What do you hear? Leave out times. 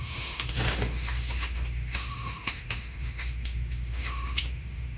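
Paper and sticker handling: light taps and rustles as stickers are peeled and pressed onto planner pages.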